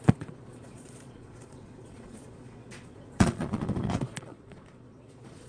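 Blue slime with small beads squeezed and stretched by hand: a single sharp snap near the start, then about a second of crackly squelching around the middle.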